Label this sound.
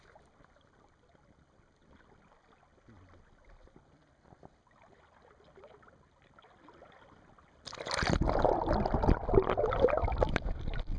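underwater water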